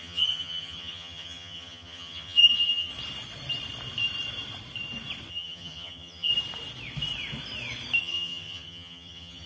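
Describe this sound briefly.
Birds calling in the bush.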